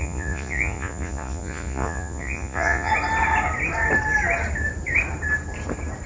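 A rooster crowing once near the middle, a call of about two seconds, while small birds chirp with short rising notes every second or so.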